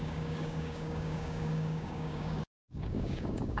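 Outboard motor on a small jon boat running at a steady pitch under way, with water rushing along the hull. About two-thirds in the sound cuts out for a moment, and after that the motor hum is gone, leaving wind buffeting the microphone over choppy water.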